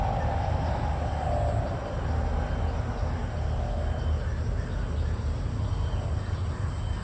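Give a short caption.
Insects calling steadily: a continuous high-pitched buzz over a lower hazy hum, with a low rumble underneath.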